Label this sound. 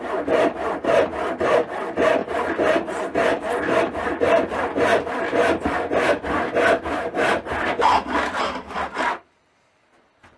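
handsaw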